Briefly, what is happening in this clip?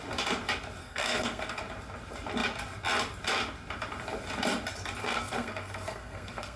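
Scattered, uneven taps and clicks of fingers on a laptop keyboard.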